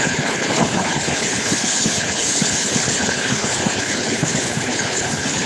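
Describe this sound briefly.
Open gondola wagons of a long freight train rolling past close by: a steady rumble and clatter of steel wheels on the rails.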